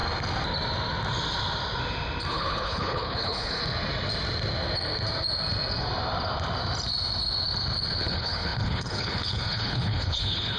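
Basketball being dribbled hard on a hardwood gym floor: repeated sharp bounces throughout, with players' footwork around them.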